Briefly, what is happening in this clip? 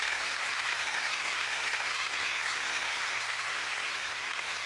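Studio audience applauding steadily and warmly.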